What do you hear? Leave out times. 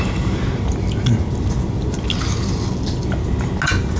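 Sipping a cocktail through a straw from a tiki mug packed with crushed ice.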